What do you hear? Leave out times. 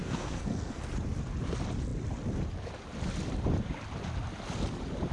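Loud wind buffeting the microphone, with sea water lapping and splashing as a kayak paddle dips in stroke after stroke.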